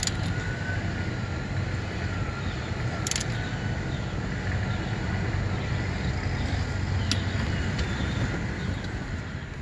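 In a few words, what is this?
torque wrench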